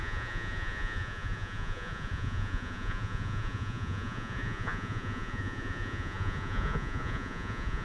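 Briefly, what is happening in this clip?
Suzuki Burgman 650 maxi-scooter's parallel-twin engine running as it rolls slowly, heard from a camera on the bike: a steady low rumble with a whine that slowly drifts in pitch.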